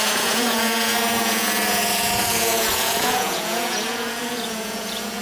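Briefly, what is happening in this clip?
DJI Phantom 3 quadcopter's propellers buzzing in flight overhead, a whine of several tones.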